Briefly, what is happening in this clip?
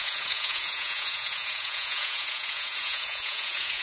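Fish steaks shallow-frying in hot oil in a pan.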